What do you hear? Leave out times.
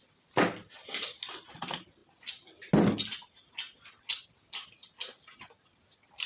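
Close-up eating sounds: chewing and lip smacking with many short clicks as food is eaten by hand.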